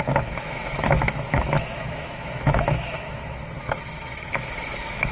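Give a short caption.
BMW F650GS Dakar's single-cylinder engine running while riding a rough gravel and dirt track, with frequent irregular knocks and rattles as the bike jolts over stones and ruts.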